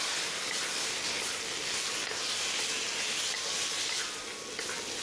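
Sliced tomatoes sizzling in hot oil in a wok as a wooden spatula stirs them. There is a steady frying hiss with light clicks of the spatula against the wok every second or so.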